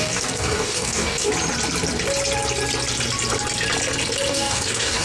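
Running water, steady and continuous, with faint short watery blips through it.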